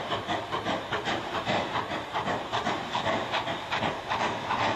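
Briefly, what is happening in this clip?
Double-headed steam locomotives working hard on the approach, their exhaust beats coming in a rapid, even rhythm of chuffs and hiss. The beats grow steadily louder as the train draws nearer.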